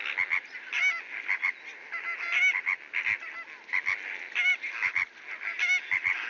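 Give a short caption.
A flock of greater flamingos with lesser flamingos, feeding and calling: dense, overlapping goose-like honking and gabbling.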